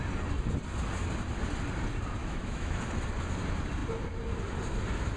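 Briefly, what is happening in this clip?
Tank cars of a freight train rolling steadily past: a continuous rumble of steel wheels on the rails, with occasional clacks.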